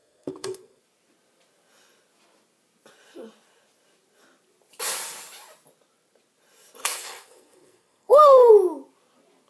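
A boy's exaggerated breathing after drinking water: two loud, breathy gasps around the middle, then a loud drawn-out 'ahh' that falls in pitch near the end.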